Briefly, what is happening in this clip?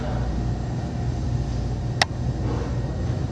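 Steady low hum and rumble.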